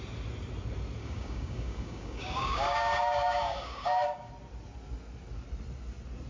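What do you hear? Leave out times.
Steam whistle of 1907 Baldwin narrow-gauge locomotive #3.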